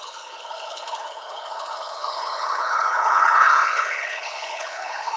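Model freight train running past: a steady mechanical rattle of small wheels on the track and the locomotive's geared motor, growing louder and peaking as the locomotive goes by close about two and a half to three and a half seconds in.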